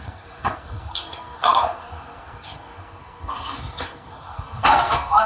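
Light clicks and knocks of a small spoon against steel kitchenware, then a loud metallic clank about four and a half seconds in as the stainless-steel lid of a round spice box is lifted off.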